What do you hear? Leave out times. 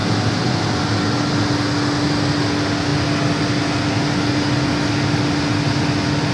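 A commercial cold room's 7 HP R22 refrigeration condensing unit running steadily, compressor and fan, freshly charged and pulling the room down toward its 0 °C cut-out.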